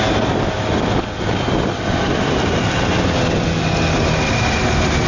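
Motorcycle engines running at road speed in a group ride, with steady wind noise on the microphone.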